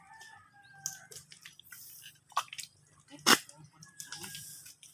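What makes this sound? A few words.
rooster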